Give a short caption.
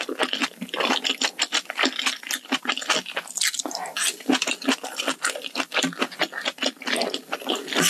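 Close-miked eating of spicy malatang hot pot: continuous wet chewing and crunching, many small irregular mouth clicks.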